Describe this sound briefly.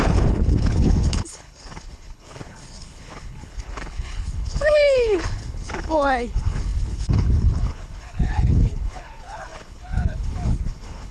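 A horse cantering on grass, heard from a rider-mounted camera: heavy wind rumble on the microphone with hoofbeats.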